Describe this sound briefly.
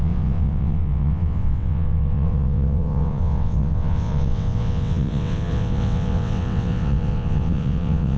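A group of sport motorcycles on a road-racing track, several engines revving up and down through the gears at once. Their pitches rise and fall across one another over a steady rumble.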